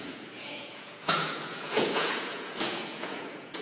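A run of four sharp thuds, the first about a second in and then roughly one every second, each followed by a short echo in a large hard-floored hallway.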